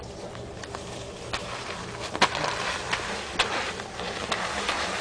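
A paper dollar bill crinkling and rustling with irregular sharp crackles as a hand tugs it along the carpet against a kitten's paw; it starts about one and a half seconds in.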